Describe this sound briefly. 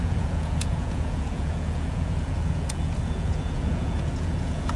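Freight cars rolling slowly past on the track: a steady low rumble, with a few sharp metallic clicks scattered through it.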